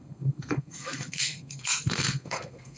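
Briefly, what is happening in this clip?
Card pack wrappers crinkling and tearing as hockey card packs are opened by hand, in irregular bursts of crackling.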